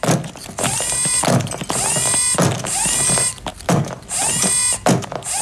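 Servo motors of the six-legged walking robot Tarry II running in a repeating stride cycle a little over once a second: a whirring whine with curving pitch and a hiss, then a sharp mechanical knock.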